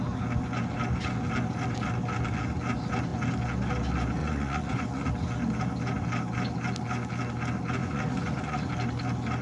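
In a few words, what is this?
motor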